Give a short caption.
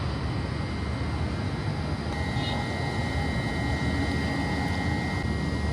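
Steady droning hum of an electric multiple-unit train standing at the platform, with a faint steady high whine over it.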